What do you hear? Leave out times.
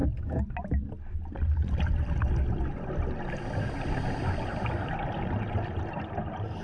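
Scuba diving heard from underwater, picked up through a camera housing.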